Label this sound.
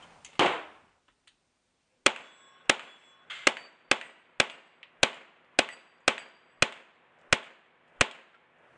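gunfire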